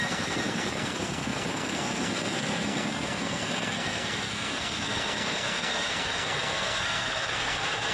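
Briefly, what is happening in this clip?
Boeing CH-47 Chinook tandem-rotor helicopter lifting off and flying low: a loud, steady fast rotor beat under the high whine of its twin turboshaft engines.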